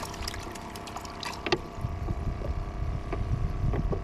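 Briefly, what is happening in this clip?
Kayak's electric motor humming steadily under way at trolling speed.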